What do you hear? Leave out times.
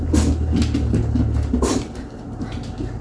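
Goldendoodle puppies' paws and claws pattering and clicking on a hard floor as they scamper around, with a couple of sharper clicks.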